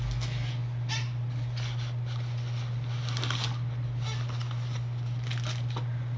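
Rustling and light clicking of the box contents and plastic packaging being handled, in short scattered bursts over a steady low hum.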